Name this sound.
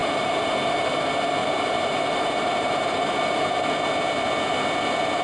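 heat gun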